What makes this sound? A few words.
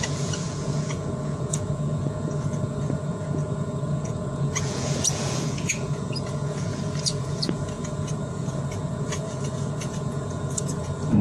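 ventilation hum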